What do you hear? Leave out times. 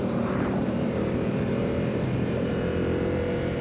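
Yamaha MT-07's parallel-twin engine breathing through a full exhaust, ridden on the road: the note rises and falls with throttle.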